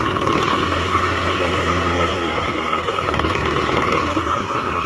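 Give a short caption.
Belarus tractor's diesel engine running under load as its front loader digs into and lifts heaps of straw and husk. The engine note swells and eases with the work.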